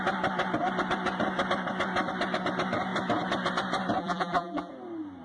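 Car engine revved hard with a fast, even pulsing, then the revs fall away with dropping pitch about four and a half seconds in.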